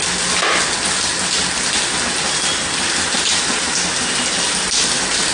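Cooking oil heating in a frying pan over a high gas flame: a faint hiss with scattered small ticks and pops, and one sharper crack about half a second in.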